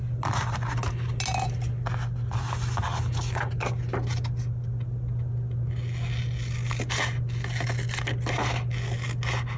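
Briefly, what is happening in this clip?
Scissors cutting a sheet of paper in a string of snips, with the paper rustling and sliding on a tabletop and sharp taps as things are picked up and set down.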